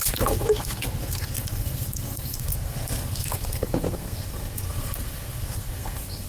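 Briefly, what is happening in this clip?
Hands mixing cow dung into water in a bucket, making wet squelches and splashes: the slurry being prepared for coating a floor.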